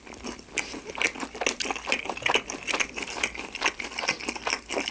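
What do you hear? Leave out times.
A person biting and chewing crispy McDonald's chicken nuggets.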